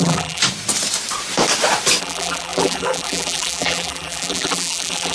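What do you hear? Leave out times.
Irregular knocks and clicks of a door with a frosted-glass pane being handled and shut, along with a person's steps through a hallway.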